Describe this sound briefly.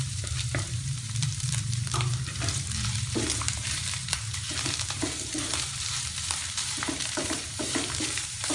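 Shredded chicken and spice paste frying in a nonstick pan: a steady sizzle, with a wooden spatula scraping and stirring through it in frequent short strokes.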